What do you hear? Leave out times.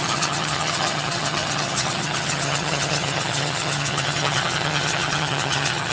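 John Deere 5045 D tractor's three-cylinder diesel engine running steadily under load while it drives a working round baler.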